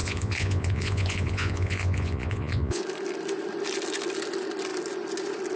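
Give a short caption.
Clear plastic food packaging crinkling as it is handled and unwrapped, in irregular crackles.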